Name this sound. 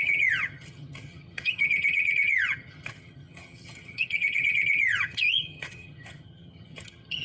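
common iora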